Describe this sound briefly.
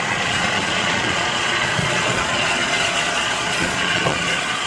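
SR U Class 2-6-0 steam locomotive No.1638 moving off slowly with a steady loud hiss of steam from its open cylinder drain cocks.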